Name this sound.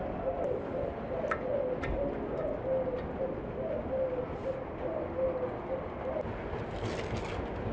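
dove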